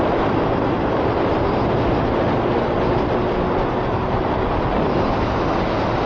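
Steady wind rush buffeting the action camera's microphone as a Honda Fireblade motorcycle rides along at road speed, with the bike's inline-four engine running at a steady note underneath.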